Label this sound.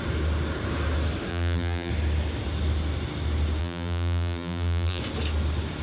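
train engine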